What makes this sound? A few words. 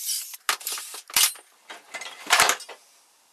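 workbench handling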